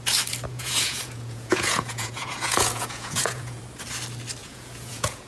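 Plastic spoon scraping and stirring through breadcrumbs in a paper bowl, coating pieces of bass fillet: a run of short rough swishing strokes, with a sharp click about two and a half seconds in and a few lighter clicks later, over a low steady hum.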